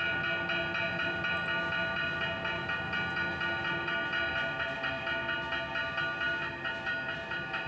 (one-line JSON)
{"title": "Ayaviri, Puno, Perú Catedral Bells", "date": "2009-01-26 07:49:00", "description": "SOundscape bye ACM", "latitude": "-14.88", "longitude": "-70.59", "altitude": "3918", "timezone": "America/Lima"}